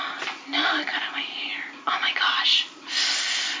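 A woman whispering to herself in short breathy phrases, with a long breathy exhale about three seconds in.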